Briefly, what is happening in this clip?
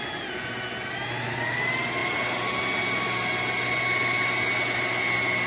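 Corded rotary polisher running with its buffing pad on car paintwork: a steady electric-motor whine.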